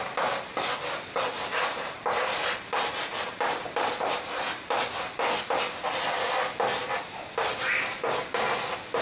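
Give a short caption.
Chalk scratching and tapping on a blackboard as a line of text is written: a faint, quick series of short, irregular strokes.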